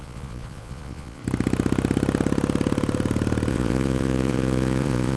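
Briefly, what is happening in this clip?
Kawasaki W1 Special's vertical-twin engine running under way. Its pitch rises through three spells of acceleration.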